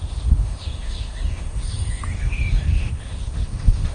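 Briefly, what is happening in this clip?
Wind buffeting the microphone in gusts, with small birds chirping in short calls throughout.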